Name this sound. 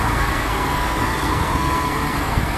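truck engine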